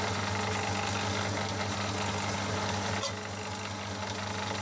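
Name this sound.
lathe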